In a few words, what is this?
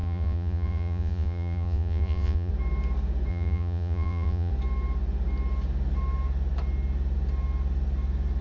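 bulldozer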